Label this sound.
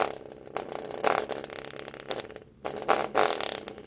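loudspeaker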